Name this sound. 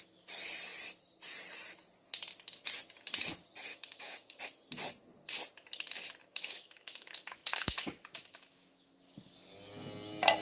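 spray can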